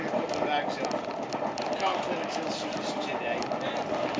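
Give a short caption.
A train running along the line, heard from inside a carriage: a steady rumble of wheels on rail, broken by frequent small clicks and knocks.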